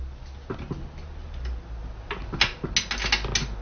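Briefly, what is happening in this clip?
Bicycle rear hub (a Shimano Nexus 3-speed) ticking as the wheel and cranks are turned by hand on a repair stand, with scattered knocks and clicks of parts and tools.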